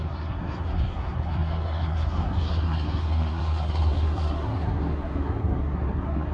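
Steady low rumble of distant diesel locomotives on an approaching freight train, blended with highway traffic noise.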